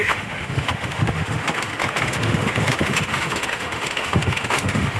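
Wet fishing net and a catch of batfish being hauled and handled on a bamboo platform: frequent short knocks and rustles over a steady low rumble, with a brief high falling cry right at the start.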